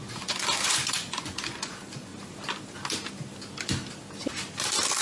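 Spatula scraping and tapping against a glass mixing bowl as cake batter is folded and then scraped out into a lined cake pan: scattered light clicks, thickening into a dense run of scraping near the end.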